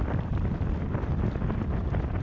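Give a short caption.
Wind rushing over the microphone of a camera on a car moving at road speed: a steady, deep, uneven rush with road noise under it.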